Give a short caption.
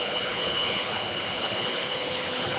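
Electric hand mixer running steadily with a constant motor whine, its beaters whipping egg yolks and sugar in a glass measuring cup.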